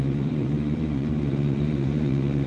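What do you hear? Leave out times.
Truck cruising at highway speed, heard from inside the cab: a steady low engine drone over road and tyre noise.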